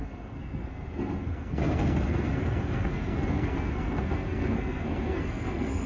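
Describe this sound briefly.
JNR 201 series electric train running at speed: steady rumbling running noise with wheels clicking over rail joints and a faint high steady whine at times.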